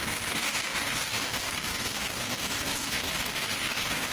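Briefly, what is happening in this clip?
Breaded chicken breasts deep-frying in oil at about 350°F.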